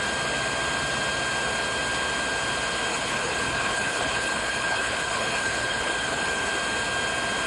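Forge air blower running steadily, an even rushing hiss with a thin high whine, feeding air to the fire to heat the steel for hardening.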